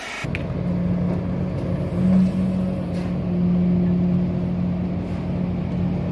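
A truck-mounted concrete mixer pump running steadily with an even engine hum, starting abruptly about half a second in.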